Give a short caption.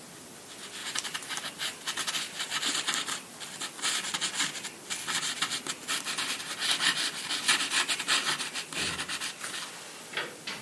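Plastic nozzle of a squeeze tube of chocolate scratching and rustling on paper while a jack-o'-lantern face is piped.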